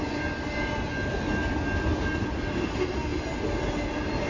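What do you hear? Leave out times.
Freight train of autorack cars rolling past: a steady rumble of steel wheels on rail, with steady high ringing tones held over it.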